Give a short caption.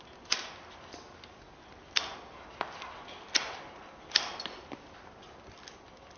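Hand pruning shears snipping through grapevine canes, about fifteen sharp snips spaced irregularly, with rustling of the cut wood between cuts. This is the yearly pruning of the fruiting canes back to two buds.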